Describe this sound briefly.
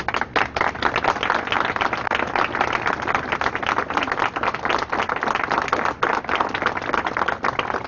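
Applause.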